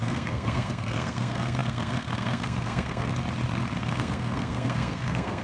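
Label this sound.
car engine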